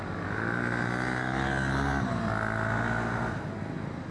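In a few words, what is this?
drone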